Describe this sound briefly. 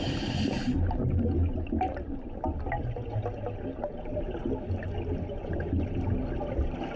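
Scuba diver's breathing recorded underwater.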